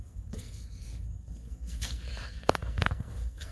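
Footsteps and phone-handling noise in a small room over a low steady hum, with a few sharp clicks and knocks about two and a half seconds in.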